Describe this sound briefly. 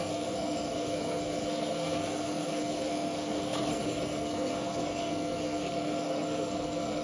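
Automatic double-head tube chamfering and boring machine running.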